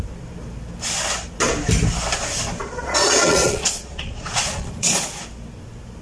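A series of short rustling and scraping sounds with a soft knock, grouped between about a half and five seconds in.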